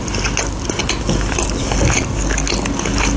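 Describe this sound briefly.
Chewing a mouthful of lasagna: soft wet mouth clicks and smacks at an irregular pace.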